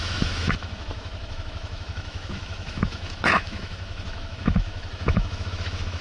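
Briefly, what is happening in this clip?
Motorcycle engine running steadily at low revs while the bike rides over a rough stony dirt track, with frequent irregular knocks and clatter from the bumps.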